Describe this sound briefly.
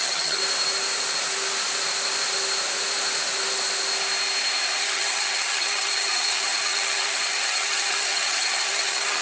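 Steady mechanical rushing noise with a high steady whine, the machinery and ventilation noise of an aircraft carrier's hangar deck.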